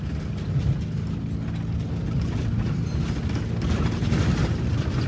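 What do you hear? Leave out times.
Cab interior of a Wanderlodge motorhome under way: the diesel engine running with a steady low drone, with a few sharp clicks and rattles from the cab fittings in the later part.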